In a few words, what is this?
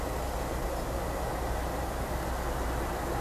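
background noise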